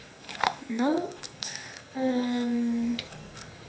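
A person's wordless vocal sounds: a short rising 'ooh' about a second in, then a held hum that falls slightly for about a second. Light clicks of small metal parts being handled come near the start.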